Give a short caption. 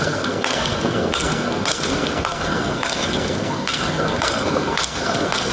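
Speedball rally.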